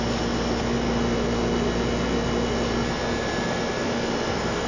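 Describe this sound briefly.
Kitchen room tone: a steady hum from running equipment.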